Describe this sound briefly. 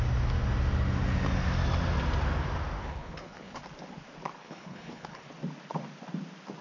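Haflinger horses walking, their hooves clip-clopping in an even rhythm.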